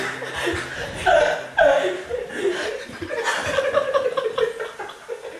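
A young man laughing and chuckling in repeated bursts.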